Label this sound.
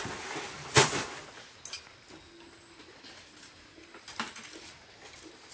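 wire cutter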